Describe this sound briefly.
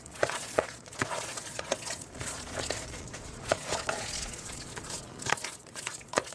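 A big spoon mashing and stirring potatoes in a pressure cooker's inner pot, with irregular knocks and scrapes of the spoon against the pot.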